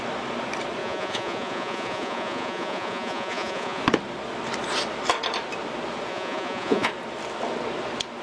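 Scattered clicks and light knocks of a plastic freeskate and a screwdriver being handled and set down on a cutting mat, over a steady hiss.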